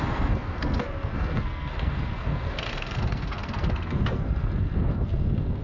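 Wind blowing across the microphone on a moving bicycle, a steady low rumble, with a brief hiss about two and a half seconds in and two sharp knocks, about one second and three and a half seconds in.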